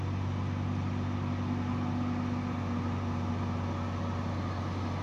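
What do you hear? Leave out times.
Tata Hitachi 200-class crawler excavator's diesel engine running steadily as the machine works itself down off a low-bed trailer.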